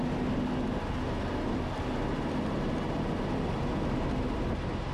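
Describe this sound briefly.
The Cummins 6CTA8.3 turbo-diesel of an M936A2 military wrecker truck pulling steadily down the road, running through a freshly replaced muffler, heard from inside the cab over road and wind noise.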